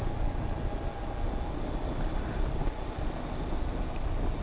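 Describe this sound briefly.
Yamaha XMAX 250 single-cylinder scooter at road speed on a downhill stretch, its engine and tyre noise under a steady rush of wind on the helmet microphone.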